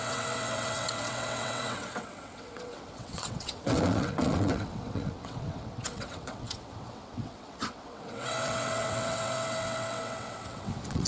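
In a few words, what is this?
log splitter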